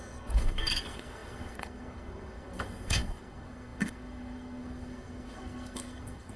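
Kitchen handling noises: a few separate clinks and knocks as a bottle is handled and the refrigerator door is worked, the loudest knocks about a half and three seconds in, over a faint low steady hum.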